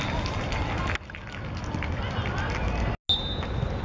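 Outdoor ambience of a youth football match: players' voices calling over steady background noise. It is broken by an abrupt change about a second in and a brief total dropout near the end.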